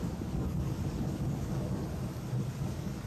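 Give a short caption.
Heavy tropical rain falling steadily.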